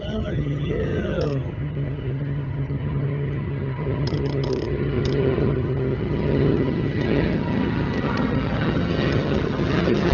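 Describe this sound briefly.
Jet airliner passing over.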